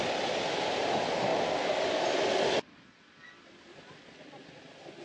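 Busy road traffic, a loud steady rush of passing vehicles, cuts off suddenly about three seconds in to a much quieter street background.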